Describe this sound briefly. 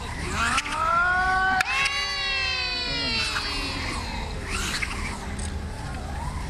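A man's long drawn-out kiai shouts during a martial-arts demonstration.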